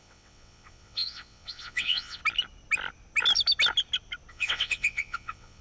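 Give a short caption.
Bald eagles' high chattering calls.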